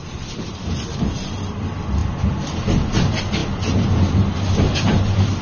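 A vehicle running: a low steady hum with scattered rattles and clicks, growing louder over the first few seconds.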